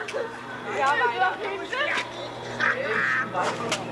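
Young people's voices: excited, unintelligible calling and chatter, with a steady low hum underneath.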